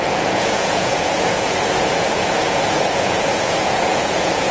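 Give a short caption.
Steady, unbroken rushing hiss of air in a spray booth as a compressed-air spray gun applies spray-on chrome, with the booth's ventilation running underneath.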